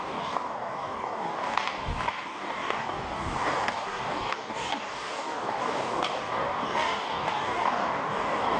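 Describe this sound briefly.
Ice hockey skates carving and scraping across rink ice in play, a steady rushing scrape.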